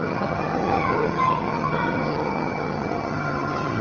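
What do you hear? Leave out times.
Indistinct children's voices over a steady background hiss.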